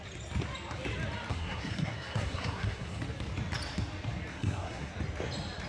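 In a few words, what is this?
scoreboard buzzer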